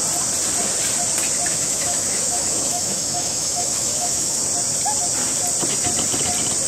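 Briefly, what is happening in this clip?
Steady, high-pitched drone of a forest insect chorus.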